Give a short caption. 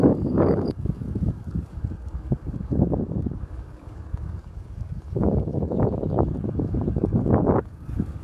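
Wind buffeting the microphone of a camera riding on a moving touring bicycle, in gusts that swell and fade.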